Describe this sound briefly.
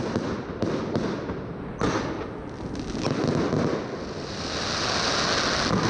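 Fireworks display: rapid, repeated bangs of shells and bursts firing and exploding.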